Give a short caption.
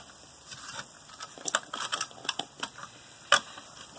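Irregular clicks, taps and rustles of hands handling a tower CPU cooler and its small mounting parts.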